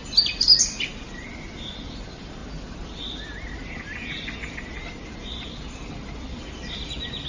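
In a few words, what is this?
bird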